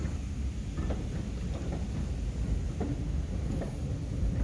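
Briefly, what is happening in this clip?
Heritage coaches rolling slowly past behind a steam locomotive.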